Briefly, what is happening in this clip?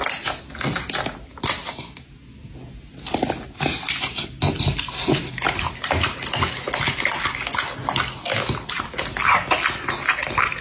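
A dog's wet mouth sounds.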